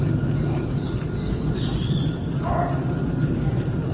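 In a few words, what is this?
bird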